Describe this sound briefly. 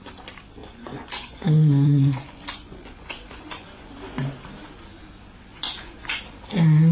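Close-up eating sounds: irregular sharp clicks and snaps of chewing and of crab shell being picked apart.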